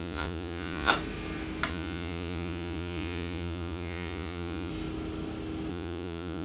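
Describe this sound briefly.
Steady hum of a window air conditioner running, with a few short taps of pencil and drafting tools on the drawing table.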